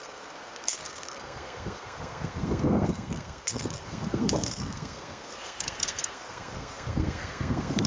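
A lure's hooks being worked out of a lenok's mouth by hand: a few light metallic clicks and rattles over uneven rumbling from hand movement close to the camera microphone.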